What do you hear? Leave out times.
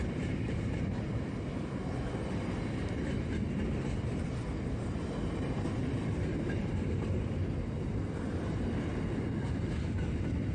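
Freight train of container wagons rolling steadily past at close range: a continuous rumble of wheels on rail, with faint thin high tones above it.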